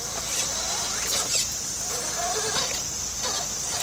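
Gen 8 RC rock crawler's electric motor and gear train whining faintly in short throttle bursts as it crawls over rocks. Each burst rises and falls in pitch, several in a row, over a steady high hiss.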